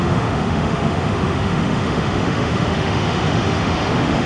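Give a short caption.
Boeing 737-400 airliner's CFM56-3 turbofan engines running at taxi power on the runway, a steady jet whine.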